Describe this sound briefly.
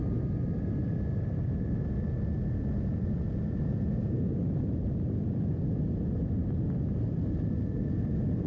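Suzuki GSX-S 1000's inline-four engine pulling as the motorcycle is ridden at road speed. Its pitch rises several times under acceleration over a steady low rush of wind and road noise.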